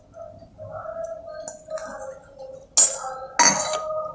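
A small steel bowl clinking against a glass serving bowl, two sharp clinks about half a second apart near the end, each ringing briefly, after a few faint light taps.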